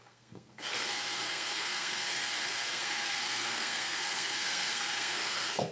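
Water running from a tap in a steady hiss, turned on about half a second in and cut off abruptly about five seconds later with a short knock.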